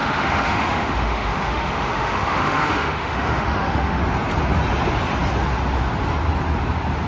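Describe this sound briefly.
Steady expressway traffic noise, with cars and trucks passing one after another in several swells.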